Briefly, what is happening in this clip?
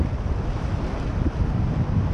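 Whitewater rapid rushing and splashing around a kayak, with a low rumble of wind on the microphone.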